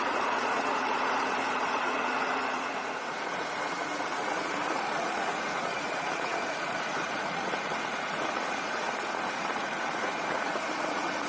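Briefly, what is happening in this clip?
Triumph Tiger 800 XCA's three-cylinder engine running at a steady cruise, its pitch drifting gently up and down with road speed under a haze of wind and road noise.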